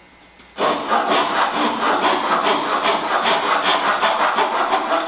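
Small razor saw crosscutting a small piece of wood square in a miter box, with rapid, even back-and-forth strokes that start about a second in and stop just before the end.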